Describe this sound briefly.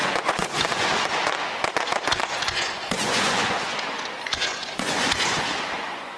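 Fireworks display: aerial shells launching and bursting in quick succession, with crackling between the bangs.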